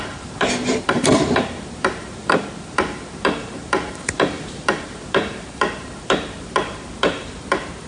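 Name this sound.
mantel clock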